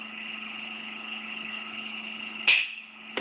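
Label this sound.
nail gun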